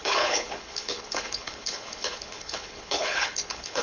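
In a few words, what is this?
spatula stirring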